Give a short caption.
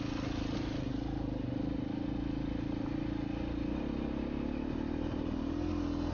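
Single-cylinder four-stroke dirt bike engine running under way, its revs rising and falling several times as the throttle opens and closes.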